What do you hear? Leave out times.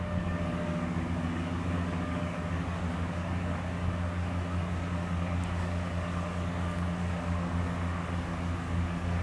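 Guimbal Cabri G2 helicopter in a low hover, its four-cylinder Lycoming piston engine and rotor making a steady drone with a fast, even beat from the rotor blades.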